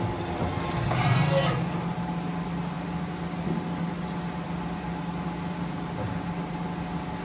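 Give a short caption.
Miyano BNE-51SY CNC lathe running, a steady hum with several held tones.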